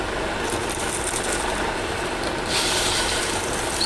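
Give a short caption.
Single-burner stove on a screw-on gas canister burning under a small pan of takoyaki: a steady hiss, with flurries of sizzling now and then as the balls are turned with chopsticks.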